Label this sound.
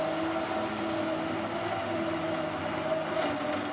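hand blender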